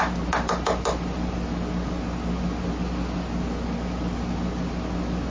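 Five quick, sharp taps within about a second, typical of a makeup brush tapped against an eyeshadow palette after dipping into the powder. Then only a faint, steady low hum.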